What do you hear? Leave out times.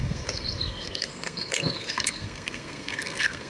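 Eggs being cracked into a glass bowl: sharp taps and small crunches of eggshell, with birds chirping in the background.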